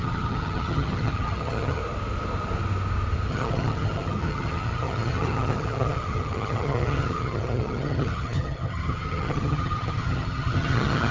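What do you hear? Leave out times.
Motorcycle being ridden along, its engine running with a steady note and the rumble of the ride underneath.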